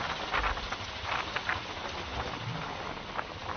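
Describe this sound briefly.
Auto-rickshaw under way: its small engine running and the open cab rattling over the road, with wind buffeting the microphone. Short clatters come through the steady road noise.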